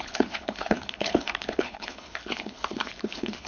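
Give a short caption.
Two dogs, a treeing walker coonhound and a coonhound–beagle mix, licking peanut butter off plastic zip-top bags.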